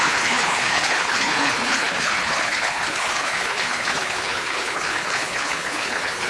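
Concert audience applauding, starting abruptly and slowly dying down toward the end.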